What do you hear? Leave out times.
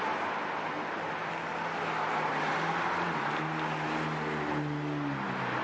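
Road traffic passing along a busy city street, a steady rush of tyres and engines.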